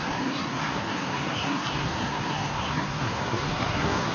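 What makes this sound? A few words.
traffic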